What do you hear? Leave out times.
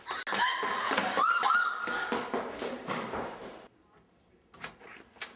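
Hurried running footsteps and a door banging.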